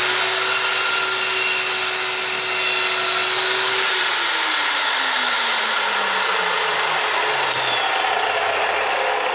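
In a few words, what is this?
chop saw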